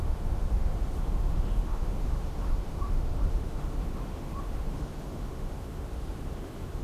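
An unsteady low rumble of wind in the open air, easing slightly toward the end. Several faint, short distant bird calls come about one and a half to three and a half seconds in.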